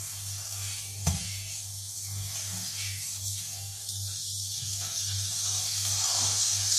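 Margarine sizzling as it melts in a hot frying pan, a steady hiss that grows louder toward the end, over a low hum. One sharp knock about a second in.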